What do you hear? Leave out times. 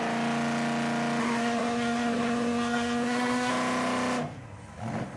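Chevy pickup truck engines held at high revs under full load while the trucks pull against each other in a tug of war.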